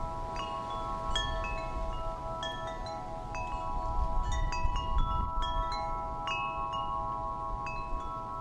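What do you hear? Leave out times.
Chimes ringing.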